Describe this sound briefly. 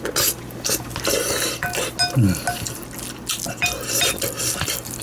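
Wooden spoon stirring and scraping sauced rice in a glass bowl, with repeated scrapes and clicks. Several times the spoon knocks the side of the glass bowl, which rings briefly.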